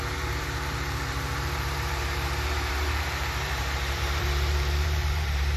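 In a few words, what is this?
car engine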